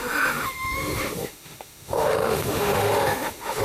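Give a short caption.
A warthog squealing and a pack of African wild dogs calling at the kill as the dogs tear at the warthog.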